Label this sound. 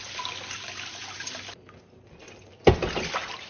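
water tap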